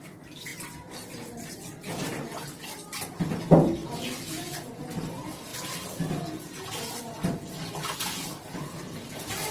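Water splashing irregularly, with a sharp knock about three and a half seconds in.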